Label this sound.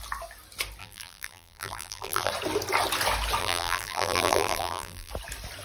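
bathwater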